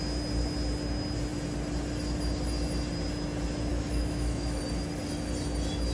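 Steady machine drone: a constant low hum with a steady mid-pitched tone and a thin high whine.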